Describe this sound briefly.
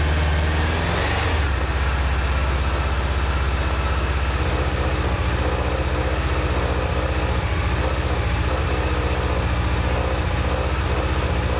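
Honda CB750's air-cooled inline-four engine idling steadily while warming up after a cold start.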